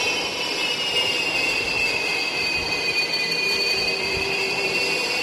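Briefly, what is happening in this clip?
Su-33 fighter's twin AL-31F turbofan engines running.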